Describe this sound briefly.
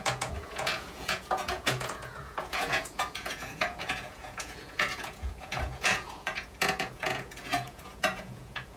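Sheet-metal housing of an attic exhaust fan being worked loose with a hand tool: irregular metallic clanks, scrapes and clicks, with the metal knocking and rubbing against wood.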